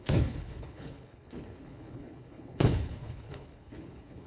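Aerial firework shells going off: two loud booms about two and a half seconds apart, each trailing off in a long echo, with smaller bangs between.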